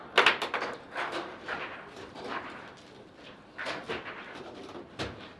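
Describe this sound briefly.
Table football play: irregular sharp knocks and clacks as the ball is struck by the plastic men and the rods bang.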